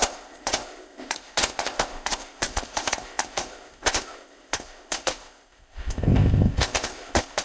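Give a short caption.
Several AR-15 rifles firing at the same time.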